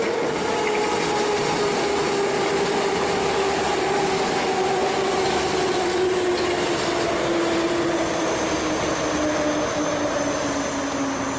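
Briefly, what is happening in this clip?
Transperth A-series electric multiple unit trains running past at low speed.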